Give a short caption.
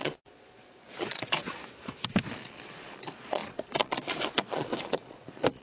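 Clicks, knocks and rustling of a plastic wiring connector and harness being handled and pushed back onto the blower motor resistor.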